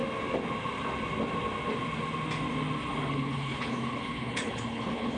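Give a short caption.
Running sound of a JR East E501 series electric train heard from inside the car: wheels clattering over the rails with a steady rumble.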